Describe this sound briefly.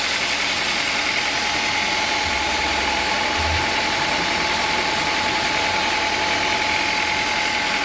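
Band sawmill running, its blade cutting lengthwise through a large log: a steady machine whine over a constant hiss.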